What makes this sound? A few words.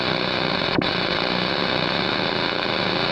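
static noise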